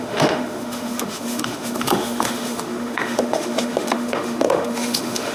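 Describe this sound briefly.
Scattered light clicks, taps and knocks of small hard parts being handled and fitted by hand (a printed plastic pulley and belt, a plexiglas cover, a plywood box) during assembly, over a faint steady hum.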